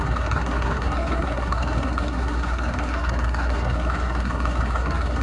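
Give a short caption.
Tractor engine running steadily with a deep low rumble.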